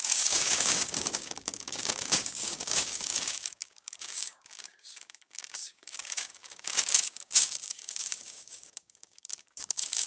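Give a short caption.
Loud, irregular crinkling and rustling handling noise as the recording camera or phone is moved about and rubbed against paper and a blanket.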